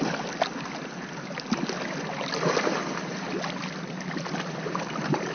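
Water sloshing and lapping at the shoreline, with scattered small clicks and knocks and a faint steady low hum underneath.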